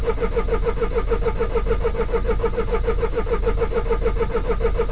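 Van's starter motor cranking the engine over in a steady rhythm, about eight strokes a second, without the engine catching: the van will not start, which is put down to a flat battery.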